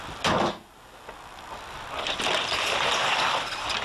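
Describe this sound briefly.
Knocks and rustling from a handheld camcorder being carried through the rooms of a house, over a steady background noise.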